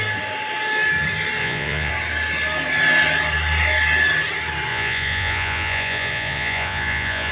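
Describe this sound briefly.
Deerma handheld anti-dust vacuum cleaner running steadily as its nozzle is worked over sofa upholstery, its motor giving an even high whine.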